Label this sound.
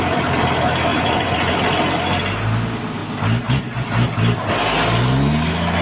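truck engine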